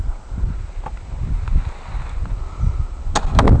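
Wind buffeting a camcorder microphone as a loud, uneven low rumble, with a few sharp knocks of handling near the end.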